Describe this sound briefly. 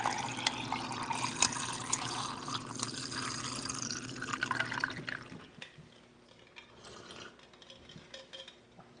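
Water running from a reverse osmosis drinking-water spigot into a glass of ice.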